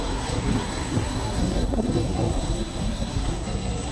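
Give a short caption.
CAF Urbos 3 tram moving past close by on street track, a steady running noise of motors and wheels on the rails.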